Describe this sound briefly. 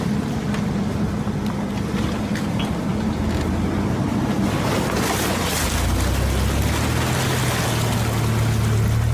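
Chevrolet S-10 Blazer ZR2's 4.3-litre V6 running at low revs, its pitch rising and falling with the throttle as it crawls off-road.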